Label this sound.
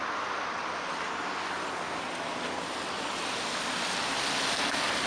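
traffic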